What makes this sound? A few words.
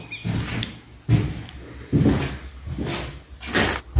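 footsteps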